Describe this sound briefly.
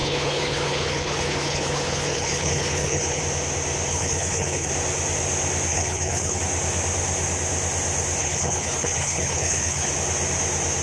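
Hawker Sea Fury T20's big radial piston engine and propeller running steadily in flight, heard from inside the cockpit as a loud, unbroken drone.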